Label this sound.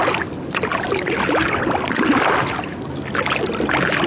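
rowing oars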